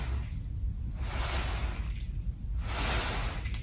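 Wooden buzz saw toy (a button whirligig on a looped string) spun by pulling the string taut and letting it rewind: a whooshing whir that swells with each pull and fades, three times over.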